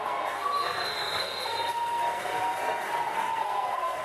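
Football crowd in the stands cheering and yelling during a play, with long drawn-out shouts, one trailing down near the end.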